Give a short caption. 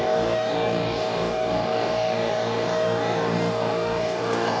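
Air compressor running steadily, feeding compressed air into an RV's fresh-water lines to blow the water out of them.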